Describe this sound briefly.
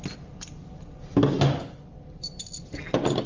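Irregular clicks, knocks and light metallic clatter of camera rig parts being handled and fitted onto a Sony FS7 camera body, with a few louder knocks scattered through.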